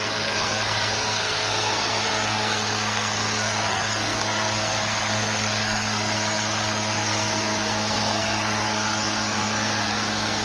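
Farm tractors' diesel engines running hard and steady, two tractors chained back to back and straining against each other, over crowd noise.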